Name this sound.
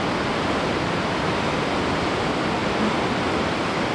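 ocean waves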